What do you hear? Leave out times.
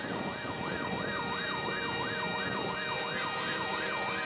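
Truck air horns sounding long, held chords together.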